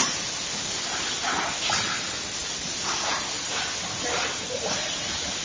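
Oxy-fuel gas cutting torch hissing steadily as its flame cuts through a rusted nut on a railway brake part, louder for a brief moment at the start.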